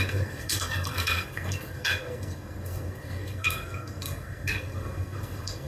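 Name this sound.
kitchen utensils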